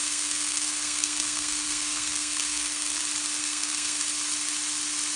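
Drumstick flowers and shallots frying in ghee in a pan, giving a steady, even sizzle, with a steady hum underneath.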